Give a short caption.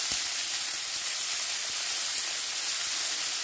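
Steady sizzling of browned onions and whole spices in vanaspati ghee as a little water goes into the kadai.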